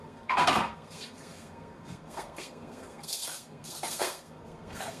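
A short loud burst about half a second in, then metal cutlery clinking and rattling in an open kitchen drawer as it is rummaged through.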